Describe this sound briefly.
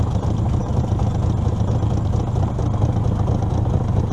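Outboard motor of an aluminium jon boat running steadily with a low hum, the boat moving slowly along the bank.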